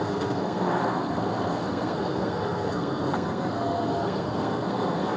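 Steady drone of a patrol car driven at about 120 mph, heard inside the cabin: engine, tyre and wind noise blended into an even rush.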